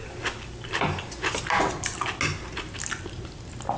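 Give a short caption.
Close-up chewing of tomato, red onion and cucumber salad, with wet mouth clicks and a few sharp ticks of a fork against the foil pan.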